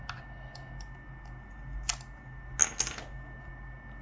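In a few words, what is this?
small parts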